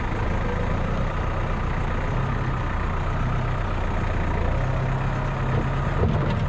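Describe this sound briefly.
Farm tractor's diesel engine running steadily, its low note swelling and easing as a Trima front loader digs into a manure pile and lifts the bucket.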